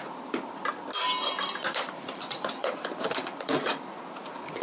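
Metal spoon clinking and scraping against a stainless steel mixing bowl: a run of short, scattered clinks with one sharper ringing strike about a second in. Toward the end, a few knocks as bottles and jars are handled on the table.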